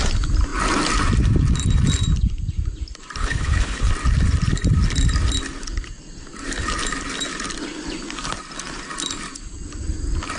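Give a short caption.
Water splashing and sloshing in uneven spells, with short breaks between them.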